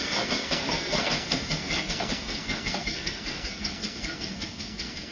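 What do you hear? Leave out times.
Steam locomotive working, with a steady run of exhaust beats over steam hissing.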